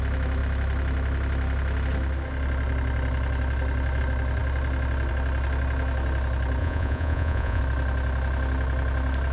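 Excavator's diesel engine idling steadily, with a brief dip in the sound about two and a half seconds in.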